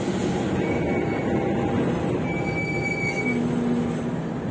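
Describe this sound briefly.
Passenger train led by a KAI diesel-electric locomotive running in on the adjacent track.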